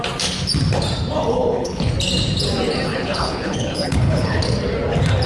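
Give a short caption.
Players' voices echoing in a large gymnasium.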